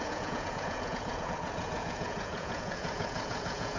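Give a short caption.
Vintage motorcycle with sidecar, its engine running steadily with a fast, even chugging beat.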